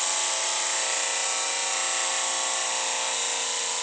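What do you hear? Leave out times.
Small battery-powered electric motor spinning the propeller fan of a toy boat, a steady whine that gradually falls in pitch and loudness: it sounds like a rapidly flattening battery.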